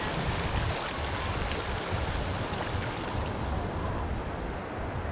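Shallow surf washing up over wet sand at the water's edge: a steady rushing of water that eases a little near the end.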